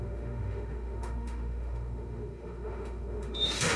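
Hydraulic elevator car travelling up, a steady low hum from its pump and motor carried into the cab, with a couple of faint clicks. Near the end a short high beep sounds as the car passes a floor.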